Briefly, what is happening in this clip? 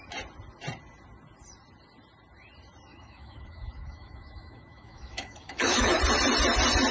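DeLorean DMC-12's engine being cranked by its starter motor in two long, steady bursts.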